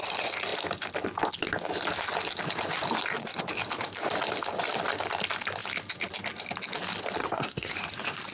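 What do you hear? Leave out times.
Close-miked chewing of chocolate crepe cake: soft, wet, sticky mouth sounds and smacks of cream and crepe layers, going on without pause.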